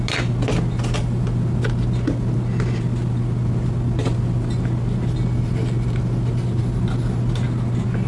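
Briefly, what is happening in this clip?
Scattered light taps and clicks of thin laser-cut wooden pieces and a small super glue bottle being picked up and set down on a wooden tabletop.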